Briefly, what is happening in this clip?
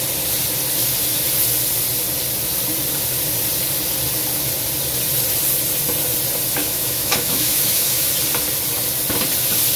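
Crab pieces sizzling as they fry in a nonstick wok, over a steady low hum.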